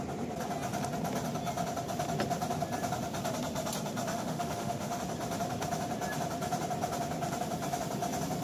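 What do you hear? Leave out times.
Ride-on miniature park railway train running steadily along the track, heard from a passenger car: continuous mechanical running noise with a steady tone through it.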